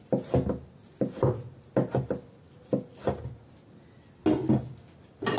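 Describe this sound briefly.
Broad-bladed knife chopping a fried breaded chicken breast into strips on a wooden cutting board: a run of sharp knocks of the blade on the board. After a pause come scrapes and louder knocks as the chicken is moved and a ceramic plate is set down.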